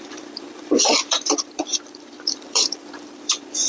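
Rice noodle soup being eaten: wet slurps and clicks of spoons on ceramic bowls, the loudest cluster about a second in, and a hissing slurp of noodles near the end.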